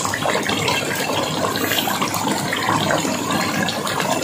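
Chicken karahi curry simmering faintly in the karahi: a low, steady, watery bubbling hiss.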